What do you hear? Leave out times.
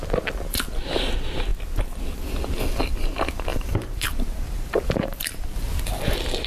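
Close-up eating sounds of biting into and chewing a cocoa-dusted pastry roll, with irregular sharp mouth clicks and smacks.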